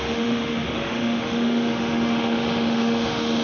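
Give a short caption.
Caterpillar hydraulic excavator running steadily under work, its diesel engine holding a constant hum while a fainter whine rises and falls in pitch a few times as the hydraulics are worked.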